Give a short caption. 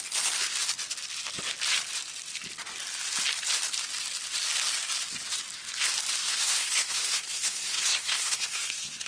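Food frying in hot oil in a pan: a steady sizzle thick with small crackles and pops.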